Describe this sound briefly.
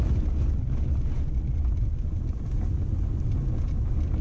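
Vehicle driving along a sandy dirt desert wash: a steady low rumble from the engine and tyres, with a few faint knocks.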